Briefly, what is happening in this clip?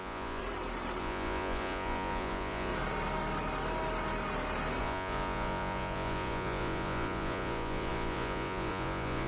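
Fiat 640 tractor's four-cylinder diesel engine running under load as it pulls a mounted plough through the soil, heard from inside the cab.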